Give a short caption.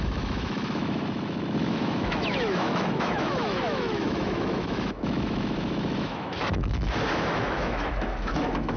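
Heavy gunfire: a continuous din of machine-gun bursts and shots.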